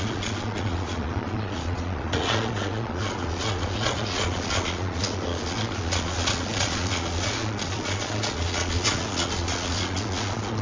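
Paper pattern pieces rustling and sliding on a table as they are cut apart and handled, in many small irregular crackles, over a steady low hum.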